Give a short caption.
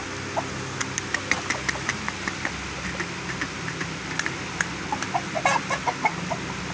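Caged Aseel roosters and other chickens clucking in many short, sharp repeated notes.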